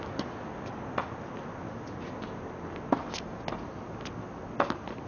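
Tennis balls being struck by rackets and bouncing on a hard court during a rally: a handful of short, sharp knocks at uneven gaps, the louder ones about three seconds in and near the end, over steady outdoor background noise.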